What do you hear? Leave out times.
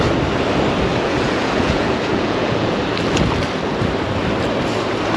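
Surf washing and wind blowing over the microphone, a continuous rushing noise, with a couple of faint clicks.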